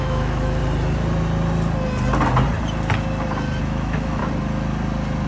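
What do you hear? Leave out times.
Small engine of a stand-on mini tracked skid steer running steadily under a steady whine as the machine drives.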